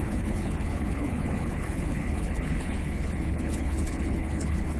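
A car being driven, heard from inside the cabin: a steady low rumble of engine and road noise.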